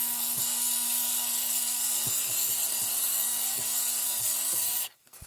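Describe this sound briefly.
Compact cordless screwdriver's motor whining as it backs screws out of the Bimini top mounts on the boat rail. The first run rises in pitch in a few steps as the trigger is squeezed harder, stops briefly.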